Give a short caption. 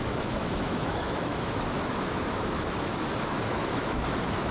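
Ocean surf washing over and breaking around shoreline rocks, a steady rushing wash.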